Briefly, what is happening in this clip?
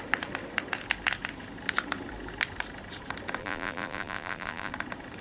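Plastic keys of a Texet TM-502 slider feature phone clicking as they are pressed, single presses mixed with quick runs of presses.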